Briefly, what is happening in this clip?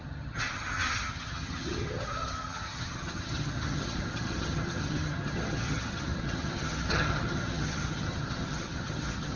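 Fiber laser cutting head cutting stainless steel sheet.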